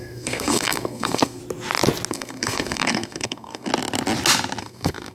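Rustling and scratching close to the microphone, in a string of sharp rasping bursts from about half a second in until near the end.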